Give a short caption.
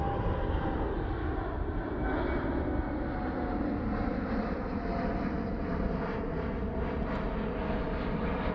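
Boeing 787 Dreamliner's Rolls-Royce Trent 1000 jet engines at climb power just after takeoff: a loud, steady roar overhead with tones sliding slowly down in pitch as the aircraft climbs away.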